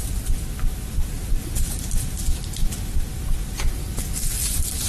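Cellophane sweet wrapper crinkling in short spells, most strongly near the end, over a faint, regular low thud about three times a second.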